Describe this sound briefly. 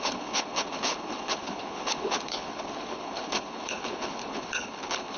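A metal fork taps and scrapes in a mixing bowl as ripe banana is mashed and eggs are added.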